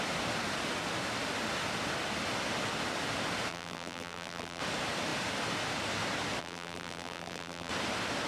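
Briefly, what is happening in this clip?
Waterfall pouring into a rocky pool and creek: a steady, even rush of water, strongest in the hiss range, holding the same level throughout.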